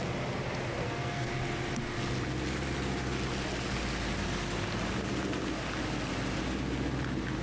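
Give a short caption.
Ford Mustang GT's V8 exhaust: a steady low idle.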